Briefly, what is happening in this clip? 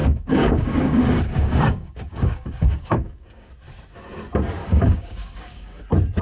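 A wooden panel being slid across a wooden cupboard floor and stood into place.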